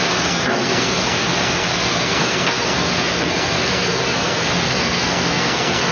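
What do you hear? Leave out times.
Liberty Belle riverboat's steam engine running and its paddle wheel churning the water: a steady hissing rush.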